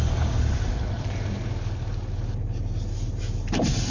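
Land Rover Discovery 3's engine running steadily at low revs under gentle throttle, a low rumble, while its mud-clogged tyres spin with little grip on a steep muddy slope and the vehicle makes little headway.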